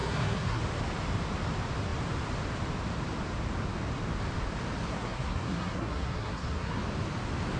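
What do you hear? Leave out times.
Ocean surf breaking and white foam washing up a sandy beach: a continuous rush of water with a strong low rumble.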